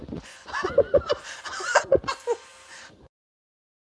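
A man yelping and laughing in short bursts after his finger touches a spinning cooling fan, over the fan's faint steady hum. All sound cuts off abruptly about three seconds in.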